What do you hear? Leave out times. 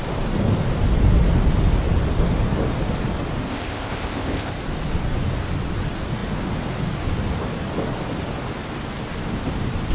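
Steady rain during a thunderstorm, with deep, rolling thunder rumbles that swell and fade several times.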